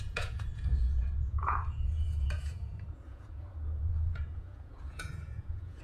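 Irregular short scraping and rubbing strokes of a small hand tool working at the holes of a wooden window frame, the strongest about one and a half seconds in, over a steady low hum.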